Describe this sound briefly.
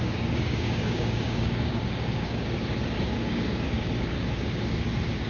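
Steady drone of a Cessna 172's engine and propeller in cruise, heard inside the cabin, with a constant rush of airflow noise.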